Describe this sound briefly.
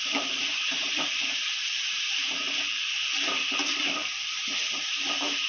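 Onions and tomatoes frying in oil in an aluminium kadai, a steady hissing sizzle.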